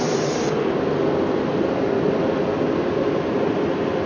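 Aerosol brake parts cleaner spraying in a steady hiss that cuts off under a second in, followed by a steady background drone.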